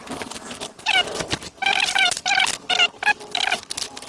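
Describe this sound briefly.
Bubble wrap and plastic sheeting rustling and crinkling as they are pulled off a boxed compound bow.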